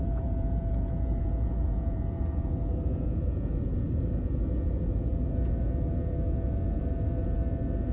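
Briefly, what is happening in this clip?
Jet airliner's engines heard from inside the passenger cabin as the plane rolls along the runway: a loud, steady rumble with a steady whine over it.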